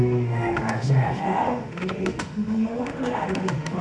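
Indistinct, muffled talk from an AM talk-radio broadcast, with sharp clicks scattered through it.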